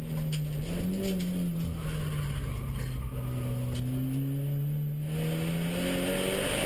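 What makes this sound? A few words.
race car engine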